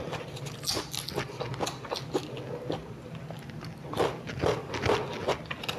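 Crisp raw ambarella (kedondong) fruit being bitten and chewed, with a run of loud, crunchy bites about three and a half to five seconds in, and lighter clicks of a knife cutting into the fruit's flesh.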